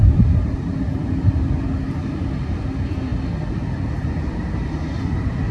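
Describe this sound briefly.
Electric freight train hauled by a Lokomotion EU43 locomotive approaching and rolling slowly through the station.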